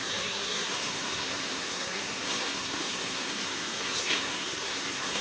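IFB Senator Aqua SX front-load washing machine running, a steady rush of water inside it with a faint low hum.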